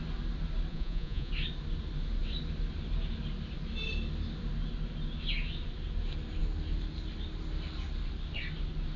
杉福村, Hsiao Liouciou Island - Birds singing
Birds singing, Inside the rock cave
Liouciou Township, Pingtung County, Taiwan